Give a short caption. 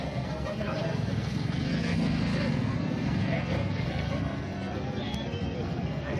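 Outdoor crowd background of players and spectators talking and calling out at a distance.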